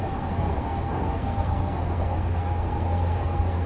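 Odakyu 8000 series motor car DeHa 8116, refitted with IGBT-VVVF traction control, running along the line. There is a steady low rumble and a thin whine held at one pitch under an even hiss.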